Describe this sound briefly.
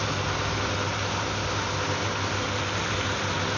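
Belt-driven three-piston high-pressure car-wash pump and its 3 HP single-phase induction motor running steadily: a constant hum with a hiss over it.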